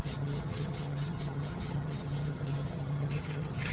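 Hands rubbing and pressing on a folded sheet of paper, a faint, even swishing of about three strokes a second, smoothing it down so the freshly glued paper cut-outs stick to the inside.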